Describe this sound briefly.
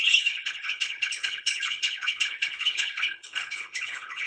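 Several pet budgerigars chattering and chirping together in a continuous, dense warble.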